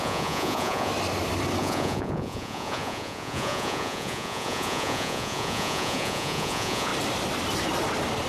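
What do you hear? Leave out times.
A JR Freight EF210 electric locomotive approaches and passes at speed hauling a long container freight train.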